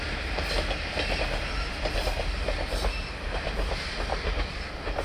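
Two-car set of JNR KiHa 40 diesel railcars running along the line, with a low rumble and a quick, irregular run of wheel clicks and clacks on the rails.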